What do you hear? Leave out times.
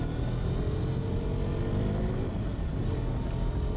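KTM RC 390's single-cylinder engine running while the bike is ridden, its pitch rising and falling again and again as the speed changes, over a steady rush of noise.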